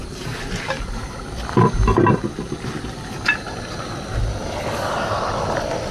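Aluminium pot lid clanking as it comes off the pot around two seconds in, a sharp knock a little later, then a wooden spatula stirring thick egusi soup in the pot, scraping with a soft sizzle over the gas flame.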